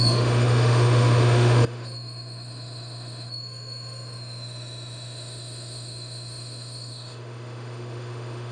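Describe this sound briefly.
A few light clicks and knocks.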